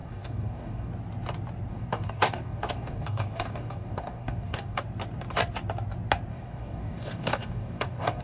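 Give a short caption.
Irregular small plastic clicks and taps as a fire alarm strobe unit is handled and fitted onto its mounting plate, over a faint steady low hum.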